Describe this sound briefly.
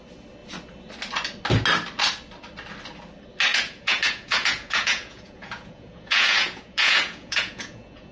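A string of sharp plastic clicks and clacks from a 3D-printed PLA rubber band gun modelled on the Škorpion vz. 61 as it is handled and its folding wire stock is swung out. The clicks come irregularly in small groups.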